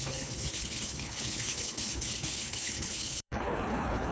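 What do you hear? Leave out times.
Kitchen tap running a steady stream of water into a stainless-steel sink.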